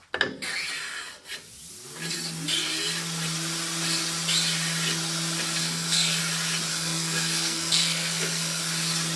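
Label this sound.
hand plane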